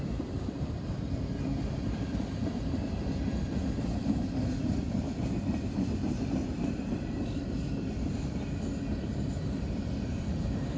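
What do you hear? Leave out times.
CSX mixed freight train's cars rolling past at close range: a steady, loud rumble of steel wheels on the rails.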